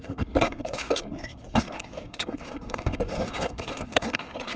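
Metal engine parts and tools being handled during reassembly of an air-cooled VW Type 1 engine's top end: irregular clinks, clicks and scrapes, with no steady running sound.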